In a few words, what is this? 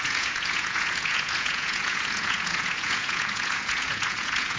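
audience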